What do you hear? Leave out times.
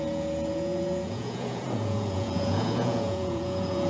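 Upright vacuum cleaner running steadily as it is pushed back and forth over carpet, its motor hum wavering up and down with each stroke.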